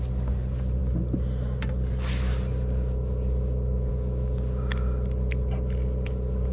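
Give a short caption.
Boat engine running steadily: a constant low drone at an unchanging pitch.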